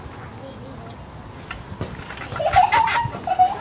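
A girl's high, wavering laugh starting a little past halfway, mixed with a few dull thuds from the trampoline mat as she drops into a split.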